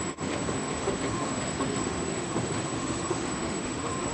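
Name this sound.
paddle steamer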